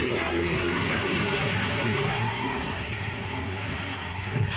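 A motor vehicle's engine running, its pitch drifting slowly down, with a single short knock about four and a half seconds in.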